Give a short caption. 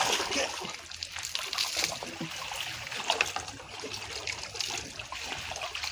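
Pond water splashing and trickling around a harvesting net as it is dragged through a shallow catfish pond, with many small irregular splashes.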